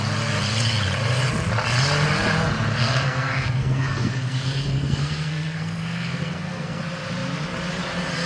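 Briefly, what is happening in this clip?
Several compact pickup truck race engines running and revving hard around a track, their engine note rising and falling over and over as they accelerate and lift off.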